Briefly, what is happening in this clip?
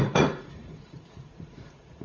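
A glass water pitcher set down on a wooden table.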